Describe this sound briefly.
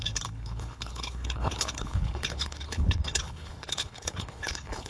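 Metal clinking and jangling from a builder's tool belt and its fittings as he moves, with rapid, irregular clicks and rustle from the phone being handled close to the body. A low steady hum runs underneath.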